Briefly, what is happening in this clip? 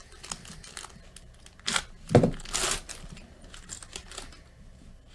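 Foil wrapper of a Topps Chrome baseball card pack being torn open and crinkled by hand.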